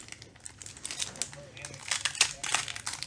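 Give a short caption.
Foil trading-card pack crinkling and tearing as it is opened by hand.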